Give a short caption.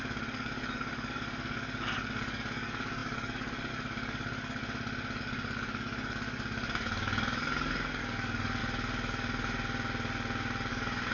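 Allis-Chalmers HB-112 garden tractor engine running at idle.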